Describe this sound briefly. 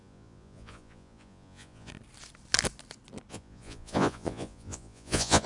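Close handling noise: fingers scraping, tapping and knocking on or right by the microphone.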